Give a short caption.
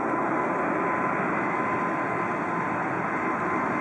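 Boeing 747-8 freighter's four GEnx-2B turbofans at takeoff thrust during the takeoff roll.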